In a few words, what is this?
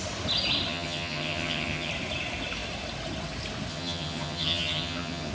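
songbird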